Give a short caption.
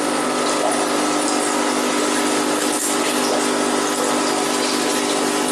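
Aquarium pump humming steadily over a constant burble of moving water, with occasional faint ticks.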